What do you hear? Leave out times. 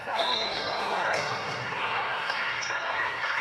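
Live sound of a basketball game on a hardwood gym court: the ball being dribbled and bouncing, with a steady layer of players' and spectators' voices echoing in the hall.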